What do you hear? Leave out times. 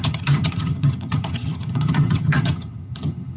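Typing on a computer keyboard: a run of quick, irregular key clicks, with a faint steady low hum underneath.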